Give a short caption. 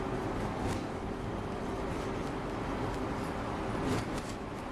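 Cabin noise of an Alexander Dennis Enviro200 MMC single-deck bus cruising: a steady low engine and road rumble.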